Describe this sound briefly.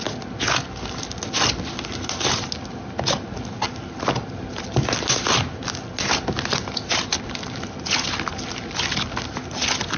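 Slime OG's Kawaii Squish, a thick, clay-heavy butter slime, being pressed, stretched and pulled apart by hand: irregular soft pops, clicks and tearing sounds.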